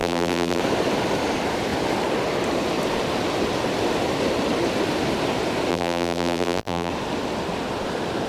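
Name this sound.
river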